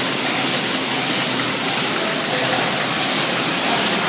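Automatic folder-gluer machine running steadily, a continuous mechanical noise with a fast, even rhythm as it folds and glues paper French-fry boxes.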